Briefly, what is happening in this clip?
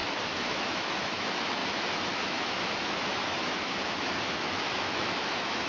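Waterfalls cascading over Plitvice's travertine barriers: a steady, unbroken rush of falling water.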